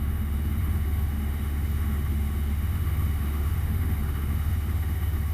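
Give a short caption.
Light floatplane's propeller engine running steadily while taxiing on the water, a continuous low drone.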